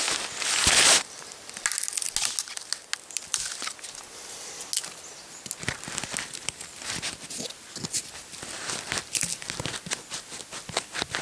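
Tarp fabric rustling as it is handled, then scattered sharp clicks and crackles of twigs and forest litter while a tarp corner is pegged into the ground with a wooden stick.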